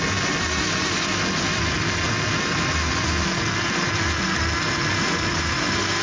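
Homemade RC snow blower running while clearing snow: a steady high motor whine over a dense rushing of snow being thrown from the chute.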